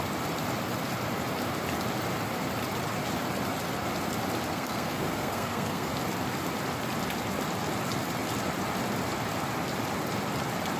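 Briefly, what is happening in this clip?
Steady rain falling on a wet concrete street, an even hiss of drops that does not let up.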